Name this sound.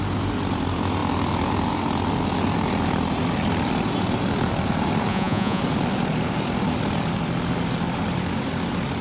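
go-kart engine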